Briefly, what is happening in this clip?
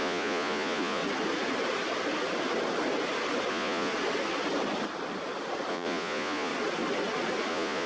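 Small waterfall spilling over a rubber weir: a steady, even rush of falling water.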